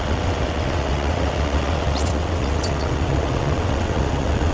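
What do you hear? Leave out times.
Ocean waves washing over a steady low rumble like a ship's engine, with a few brief high swishes.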